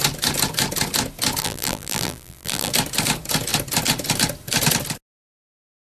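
Typewriter keys clacking, several strokes a second, with a brief pause about halfway through, then typing resumes and stops suddenly a little over five seconds in.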